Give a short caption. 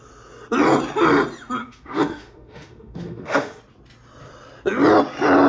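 A man coughing hard in a series of harsh bursts.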